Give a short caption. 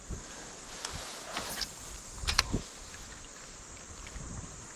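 Water splashing and sloshing in a shallow river around a wading angler.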